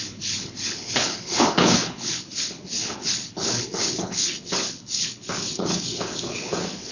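Hands rubbing over a man's hair and temples in a head massage: quick, regular rubbing strokes, about three a second, turning softer and more even near the end.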